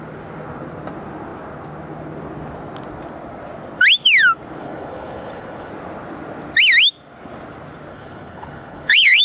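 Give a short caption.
A handler's herding whistle commands to a working Border Collie.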